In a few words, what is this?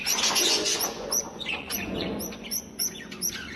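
budgie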